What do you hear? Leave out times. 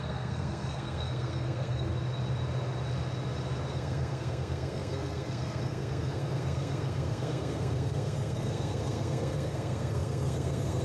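Loaded coal train's hopper cars rolling around a curve: a steady low rumble of wheels on rail, with thin, high-pitched wheel squeal on the curve.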